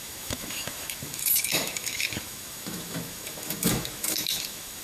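A bunch of keys jingling, then metallic clicks and scraping as a key goes into and turns in the car's door lock.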